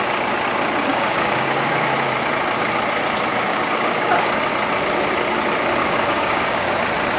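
Diesel engine of an Escorts backhoe loader running steadily while its front loader holds and tips a raised bucket of soil over a tractor trailer.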